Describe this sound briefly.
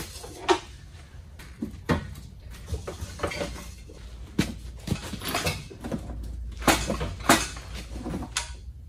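Irregular metal clanks and knocks from a car's steel front subframe being worked loose and shifted under the car.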